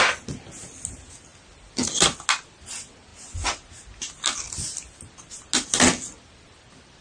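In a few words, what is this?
rotary cutter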